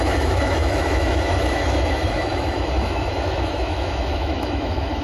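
NS rail maintenance train's last cars rolling past, wheels rumbling on the rails. The rumble fades steadily as the end of the train moves away.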